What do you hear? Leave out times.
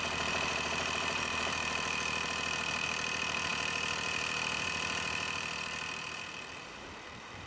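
Mamod Minor 1 toy steam engine, a single oscillating cylinder on a disc crank, running fast with a steady, rapid buzzing beat.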